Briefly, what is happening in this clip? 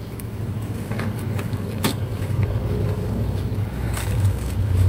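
Dried-out old slime crackling and tearing as fingers press and pull it apart in a plastic tub.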